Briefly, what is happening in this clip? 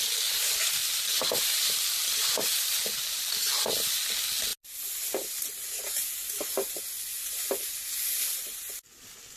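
Boiled eggs frying and sizzling in spiced masala in an iron kadai, with a metal spatula scraping and clinking against the pan as it stirs.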